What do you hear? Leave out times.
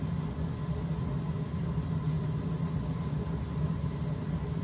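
Gas-fired steam boiler with its burner firing while it builds steam pressure: a steady low rumble.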